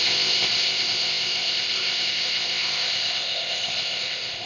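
Countertop blender running steadily, puréeing cooked vegetables with cashews and water into a thick sauce. Its motor hum sags slightly in pitch and winds down near the end as it is switched off.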